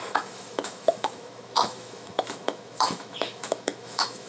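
A string of sharp clicks and taps, about a dozen at irregular intervals, the loudest a little under two seconds in, at three seconds and just after four seconds.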